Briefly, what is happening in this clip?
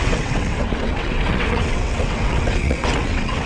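Specialized Stumpjumper mountain bike riding a dirt trail: wind rushing over the microphone, with the tyres and the rattling bike making frequent small knocks over the bumps.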